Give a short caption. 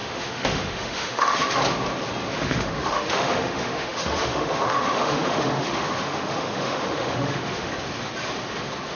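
Bowling alley din: bowling balls rolling down the lanes in a continuous rumble.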